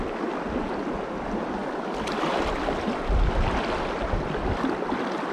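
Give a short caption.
Shallow mountain stream running over a riffle.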